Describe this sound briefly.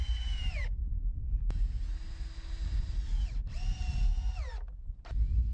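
Cordless drill driving screws into a wooden corner brace in four short runs, each motor whine dropping in pitch as the drill slows and stops. Heavy wind rumble on the microphone underneath.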